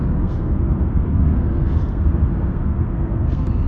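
Steady low background rumble, with a few faint small ticks over it.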